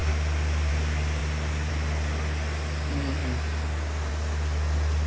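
A steady low droning hum with an even hiss over it, unchanging in level.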